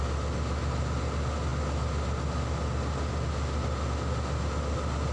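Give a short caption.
Vehicle engine idling quietly.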